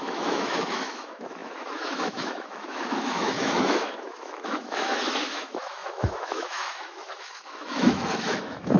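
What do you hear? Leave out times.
Skiing edges scraping and hissing over packed snow during a fast descent.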